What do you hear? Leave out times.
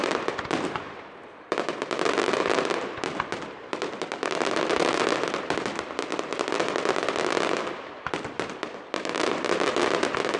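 Aerial firework shells bursting into crackling stars: a sharp bang.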